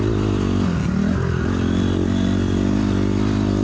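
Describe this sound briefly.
2006 Honda CRF250R four-stroke single-cylinder dirt bike engine revving up and down repeatedly as it is ridden hard around a motocross track, heard from a helmet camera.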